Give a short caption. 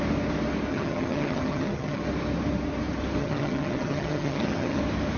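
A fishing boat's engine running steadily with a constant hum, under an even rush of wind and water.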